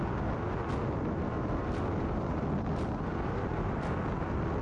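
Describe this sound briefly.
Trophy-bug off-road race car driving fast over a desert dirt track, with steady engine, tyre and wind noise heard from on board.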